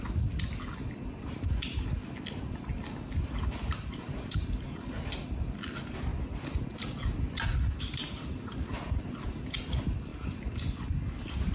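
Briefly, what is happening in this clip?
Chewing and eating close to the microphone: an uneven run of short sharp clicks and mouth sounds over a low rumble.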